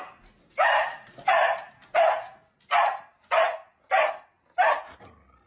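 A dog barking over and over, about seven sharp barks in an even rhythm, one every two-thirds of a second or so, stopping a second before the end.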